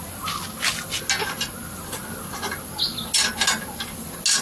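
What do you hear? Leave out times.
Irregular metallic clicks and clinks of a wrench working the bolts and rods of a cast-iron Singer treadle sewing machine stand.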